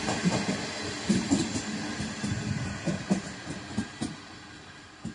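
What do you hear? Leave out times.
Train of green passenger coaches rolling past close by, a steady rumble with irregular clacks of the wheels over the rail joints. It fades away as the last coach passes and recedes.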